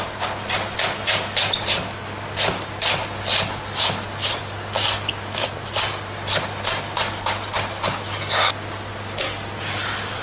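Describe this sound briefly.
Chef's knife cutting vegetables into fine julienne strips on a plastic cutting board.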